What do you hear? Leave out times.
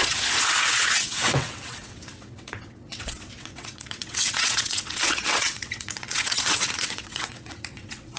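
Foil wrappers of Panini Prizm baseball card packs being torn open and crinkled by hand, in irregular bursts of crackling.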